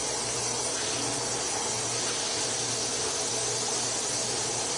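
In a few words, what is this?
hiss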